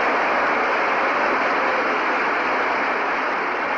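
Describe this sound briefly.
Large audience applauding.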